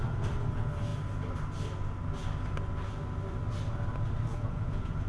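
Irizar i2e battery-electric bus standing at a stop, giving a steady low hum and a thin steady high tone from its running equipment. A few faint clicks come through now and then.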